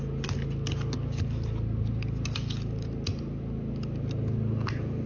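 Scattered sharp plastic clicks and taps: the battery cover of a Samsung SCH-R430 flip phone being snapped back on and the phone handled, over a steady low hum.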